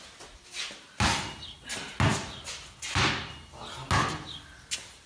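A basketball being dribbled: five bounces about a second apart, the first about a second in, each ringing with echo inside a corrugated-iron shed.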